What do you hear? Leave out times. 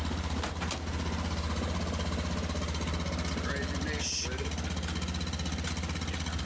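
Axis 750 4x4 utility vehicle's engine idling steadily.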